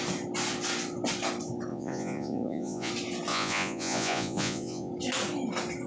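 Hands splitting open a freshly cooked corn-masa gordita: short, irregular rustling and crackling noises, a few louder ones near the middle and toward the end, over a steady low hum.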